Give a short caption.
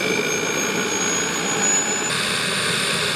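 Model turboprop gas-turbine engine running on the ground, a high turbine whine over the noise of the spinning propeller. The whine climbs slowly in pitch.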